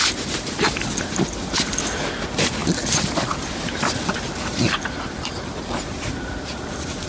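Irregular crunching steps in deep snow, short crunches several to a second, thinning out after about six seconds.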